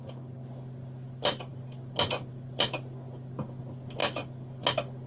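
Kitchen knife chopping red bell pepper on a thick wooden cutting board: a series of sharp knocks of the blade striking the board, irregular at roughly two a second, some in quick pairs, starting after about a second and a half.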